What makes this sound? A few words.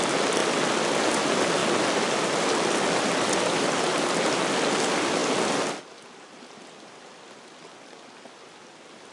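rain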